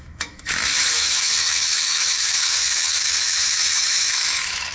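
Cordless power tool run on a rear sway bar link bolt: a few sharp clicks, then about four seconds of steady running before it stops near the end.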